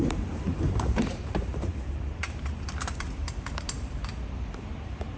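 A string of irregular light clicks and knocks, the loudest a sharp knock just after the start, over a steady low hum.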